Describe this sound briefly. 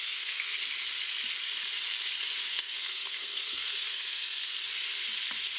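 Chicken thighs browning in hot oil in an Instant Pot's stainless steel inner pot on the sauté setting.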